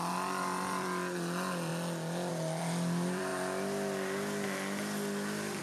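Off-road jeep's engine revving hard under load as it climbs a steep bank out of a stream, held at high revs with small rises and dips and easing off right at the end.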